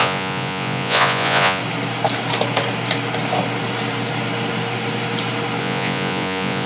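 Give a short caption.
Air fryer running with a steady fan hum while it cooks bacon, with a few short clicks and knocks from things being handled at the counter.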